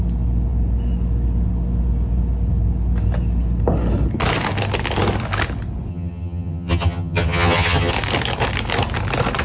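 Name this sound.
plastic bag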